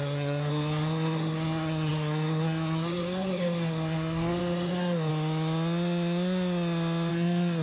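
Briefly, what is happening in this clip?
Stihl MS 251 two-stroke chainsaw cutting storm debris.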